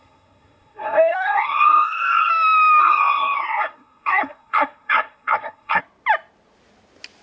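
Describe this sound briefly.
Elk calls blown by a hunter: two short falling cow-elk mews.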